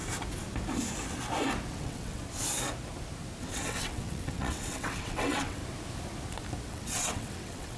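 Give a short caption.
Chalk scratching on a chalkboard as lines and letters are drawn.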